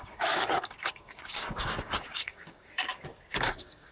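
A few short, irregular splashing and handling noises as a small plastic cup is dipped into a bucket of water and lifted out.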